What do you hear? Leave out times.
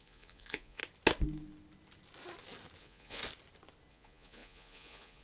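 Clear plastic shrink wrap being torn and crumpled off a hardcover book.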